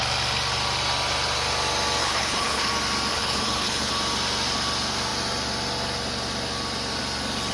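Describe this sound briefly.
Small gasoline engine of an AGT LRT23 mini tracked skid steer loader running steadily.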